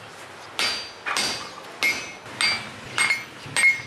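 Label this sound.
angle grinder; hammer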